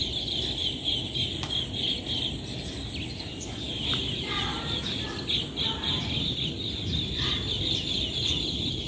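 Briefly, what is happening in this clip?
A flock of small birds perched on an overhead cable chirping without a break, many high chirps overlapping one another.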